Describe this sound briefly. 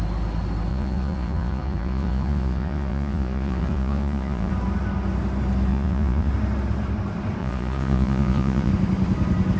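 Heavy diesel dump-truck engine heard from inside the cab as the truck drives along, a steady deep drone.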